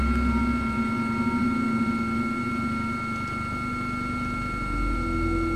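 Steady drone of a helicopter heard from inside the cabin, with a constant high-pitched turbine whine over a low rumble that is heavier in the first second.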